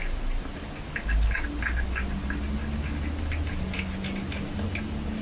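A cat eating soft flaked fish from a bowl: faint, irregular smacking and chewing clicks, a few a second.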